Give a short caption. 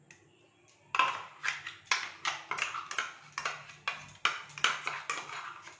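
Steel mixer-grinder jar clinking against a stainless steel bowl as spinach paste is tipped and knocked out of it.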